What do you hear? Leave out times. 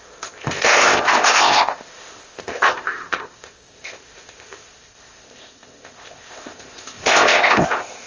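Plastic action figures and a toy ambulance being handled and set in place: a few short bursts of scraping and knocking.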